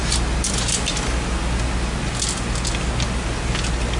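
Scattered light clicks and taps of hands handling a Nikon D300 camera body and fitting a mounting plate to its base, over a faint low hum.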